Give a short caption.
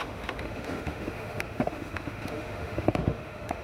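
Steady hum of street traffic.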